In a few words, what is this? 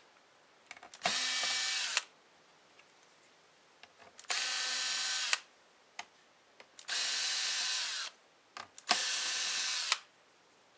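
electric screwdriver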